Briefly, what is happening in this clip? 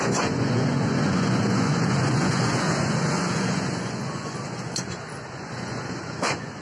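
Steel parts of an angle grinder and its mounting bracket knocking and clinking together as they are handled and fitted on a workbench.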